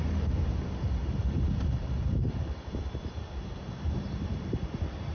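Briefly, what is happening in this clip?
City street traffic.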